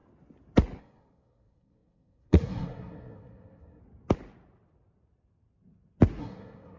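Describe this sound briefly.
A 16-shot 2-inch salute-and-colour firework cake firing shell after shell.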